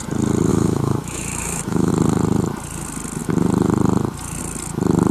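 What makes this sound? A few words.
cat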